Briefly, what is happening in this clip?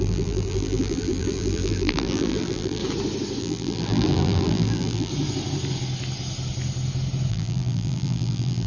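1998 Jaguar XKR's supercharged 4.0-litre V8 running through an upgraded custom exhaust.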